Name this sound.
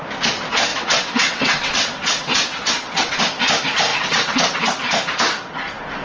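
dog scratching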